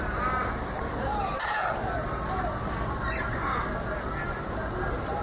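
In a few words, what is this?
lorikeet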